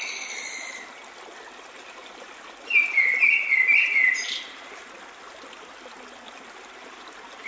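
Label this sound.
bird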